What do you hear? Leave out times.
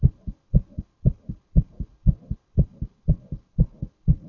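A man's heartbeat, recorded close up: low, dull thumps repeating at a steady, even pace.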